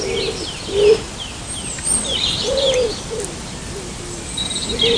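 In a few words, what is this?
pigeon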